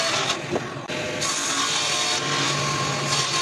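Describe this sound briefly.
Table saw cutting through white-finished board panels, a loud steady whine of blade in material.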